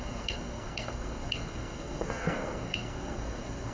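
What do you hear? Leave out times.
About a dozen short, sharp clicks at irregular intervals from the Spooky2 signal generator's control knob and keys as its waveform is stepped through the arbitrary-wave settings.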